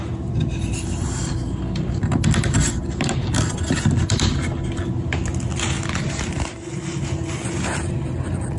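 Light handling noise: scattered scrapes and a cluster of sharp clicks and taps about two to four seconds in, over a low steady hum.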